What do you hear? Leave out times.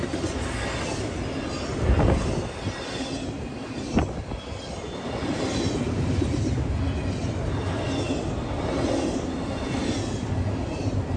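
Double-stack intermodal container well cars of a freight train rolling past close by: a loud, steady rumble of steel wheels on rail that swells and eases as each car goes by, with repeated clacking from the wheels.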